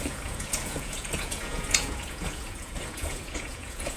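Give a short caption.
Close-up eating sounds of rice and pork curry eaten by hand: wet chewing and mouth clicks.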